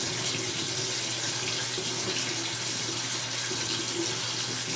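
Bathroom sink tap running steadily into the basin.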